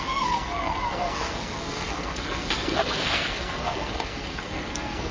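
Ducks quacking in a quick series that fades out by about a second in, over a steady wash of river noise. A brief rush of noise comes about two and a half seconds in.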